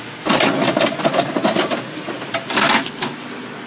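Quick runs of sharp clicks and clatter from hands handling equipment, in two bursts: a longer one about half a second in and a shorter, louder one about three seconds in.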